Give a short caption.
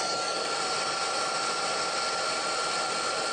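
Hikoki 7 1/4-inch cordless brushless sliding mitre saw running and cutting small segments off a hardwood strip, cut after cut.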